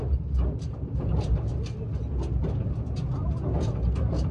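Tractor engine running with a steady low rumble while it tows a loaded trolley over rough ground, with short sharp noises over it several times a second.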